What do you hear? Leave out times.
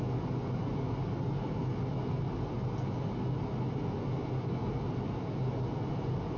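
A steady low hum with a noisy rumble, unchanging throughout.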